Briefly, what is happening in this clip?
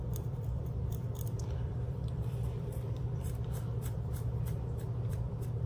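Close-up scratching of a dry, flaky scalp between braids with a pointed pick and fingernails: a quick, irregular run of crisp scrapes and ticks, over a steady low hum.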